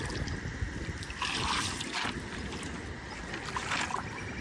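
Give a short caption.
Water dripping and sloshing as a wet nylon fishing net is hauled over the side of a small wooden boat.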